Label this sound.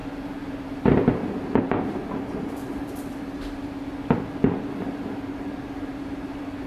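fireworks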